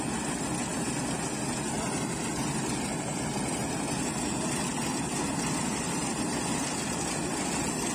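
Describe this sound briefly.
Claas combine harvester running as it cuts a dry crop. Its engine and header make a steady, loud mechanical noise, heard up close.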